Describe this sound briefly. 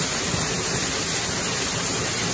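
Small waterfall pouring onto rocks in a mountain stream.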